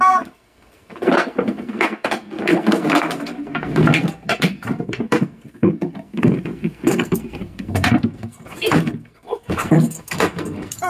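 Bernese mountain dog playing roughly with a toy on a wooden deck: an irregular run of knocks, scuffs and clatters, with the dog's own grunting noises mixed in.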